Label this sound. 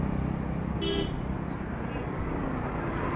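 vehicle horn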